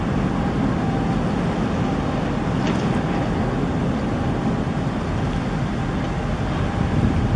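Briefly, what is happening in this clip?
Wind rumbling on the microphone, with a faint steady hum underneath.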